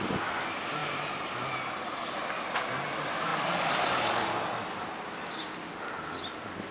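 Street noise heard from a moving bicycle: a steady rush of wind and traffic that swells to its loudest a little past halfway, with a few short high chirps near the end.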